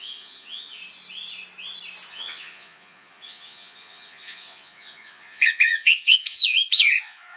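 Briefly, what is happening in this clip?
Orange-headed thrush singing.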